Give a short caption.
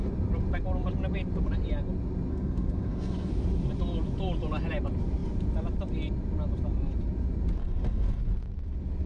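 Audi A6 2.8 V6 heard from inside the cabin while driving on the road.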